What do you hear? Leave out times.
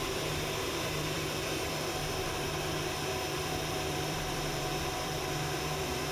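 Heat gun running, its fan blowing a steady hiss with a low hum, while it shrinks heat shrink tubing onto a soldered wire joint.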